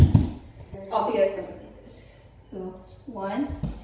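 Rapid stamping of socked feet on a hardwood floor for about half a second, followed by two short bursts of a girl's voice.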